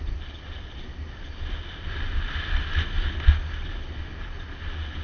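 Wind buffeting the microphone of a rider-mounted camera during a mountain-bike descent on a dirt singletrack. A deep rumble runs throughout, with a steady higher hiss of the tyres and bike moving over the trail.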